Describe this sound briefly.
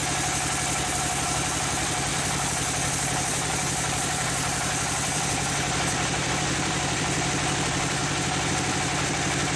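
Band sawmill running steadily, its band-saw blade cutting lengthwise through a log, over the constant drone of the mill's drive.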